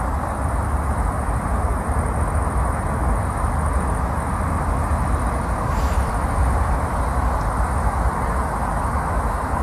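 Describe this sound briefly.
Steady outdoor background noise: an even low rumble and hiss.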